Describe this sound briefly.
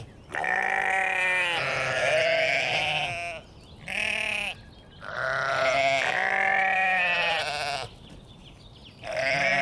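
Sheep bleating repeatedly.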